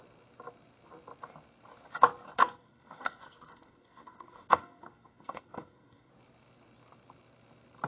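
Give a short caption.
Clicks, taps and small clinks of a glass preamp vacuum tube being handled and worked into its socket on an amp circuit board, over a steady low hum.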